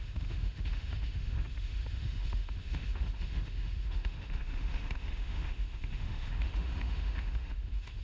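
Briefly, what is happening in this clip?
Wind buffeting the camera's microphone during a fast slide down packed snow, a steady low rumble with a hiss of the snow beneath it.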